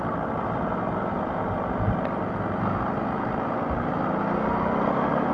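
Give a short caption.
MV Agusta Brutale 800's three-cylinder engine under way on a ride.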